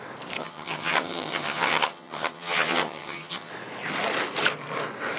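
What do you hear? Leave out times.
Blue painter's masking tape being peeled off a truck's freshly Plasti Dipped bumper and grill, in repeated ripping, scraping pulls with crinkling as the tape comes away.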